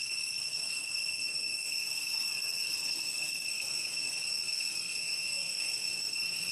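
Steady, shrill insect drone: one high tone with overtones, holding unchanged throughout.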